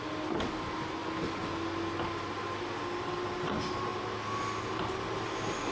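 JR East 205 series 600 subseries electric train heard from inside the car as it runs on the track. A motor hum rises slowly in pitch as the train picks up speed, and the wheels clack sharply over rail joints three times.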